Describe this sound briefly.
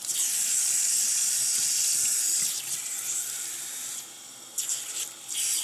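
Water running from a tap while hair is washed under it, a steady loud splashing hiss that dips briefly a few times as the flow is broken.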